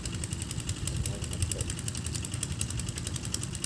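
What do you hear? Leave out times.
A small engine running steadily, a low rumble with a fast, even ticking over it.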